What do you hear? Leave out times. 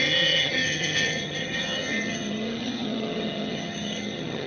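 Snowmobile engine running hard through deep powder, its pitch rising and falling with the throttle.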